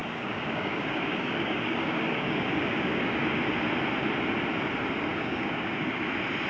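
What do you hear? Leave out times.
Boeing 737-700's CFM56-7B turbofan engines running as the airliner taxis onto the runway.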